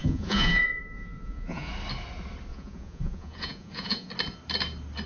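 A sharp metallic clank about half a second in that rings briefly. Later, a ratchet wrench clicks in quick short strokes on the secondary clutch's bolt.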